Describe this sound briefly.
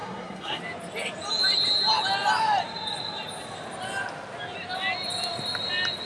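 Wrestling shoes squeaking on the mat, with shouting voices in a large arena.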